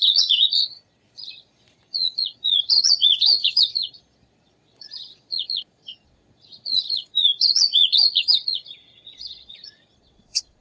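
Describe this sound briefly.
Painted bunting singing.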